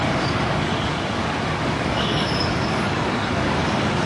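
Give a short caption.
City road traffic: a steady wash of engine and tyre noise from passing vehicles.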